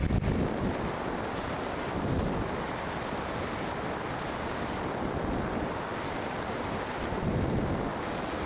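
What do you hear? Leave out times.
Steady rush of wind over the microphone of an onboard camera on a small aircraft in flight.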